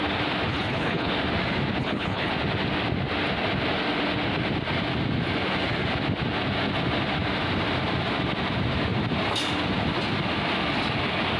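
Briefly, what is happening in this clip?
WAP-4 electric locomotive hauling an express train slowly past at close range: a steady rumble of wheels and running gear with a faint hum, and wind on the microphone.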